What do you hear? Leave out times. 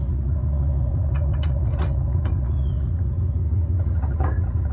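Pickup truck engine idling steadily, heard loud from beside the rear bumper, with light metal clicks and clanks at the hitch.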